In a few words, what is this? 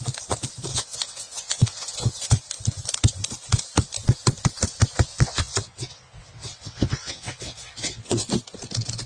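dry leaves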